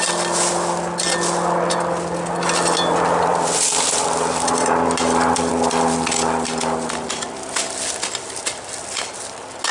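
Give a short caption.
Folding entrenching tool digging into forest soil and leaf litter.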